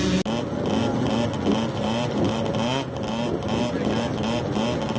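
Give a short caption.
Engines of 50cc mini dirt bikes revving hard as they launch off a motocross starting gate and pull away, in a string of short clips. Some stretches pulse quickly and unevenly, others hold a steady high note.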